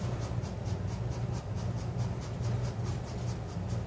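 Pencil scratching on sketch-pad paper in quick, even hatching strokes, about four a second, as short contour lines are drawn to shade an edge. A faint steady low hum runs underneath.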